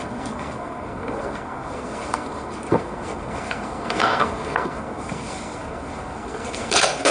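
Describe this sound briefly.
Hard plastic trim being worked into its pins and slots by hand.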